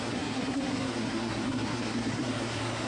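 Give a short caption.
Case Puma tractor engine running steadily under load, pulling a power harrow and seed drill combination through dry soil.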